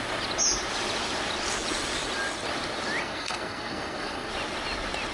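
Steady outdoor background hiss with a few faint chirps, and one sharp click about three and a half seconds in.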